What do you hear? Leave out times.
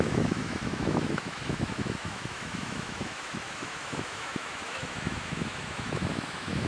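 Steady rushing hiss of falling water from a stone garden cascade.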